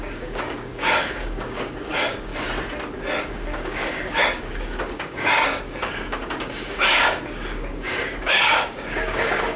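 A person breathing hard through a set of push-ups: sharp, noisy exhalations roughly once a second, the two loudest near the end.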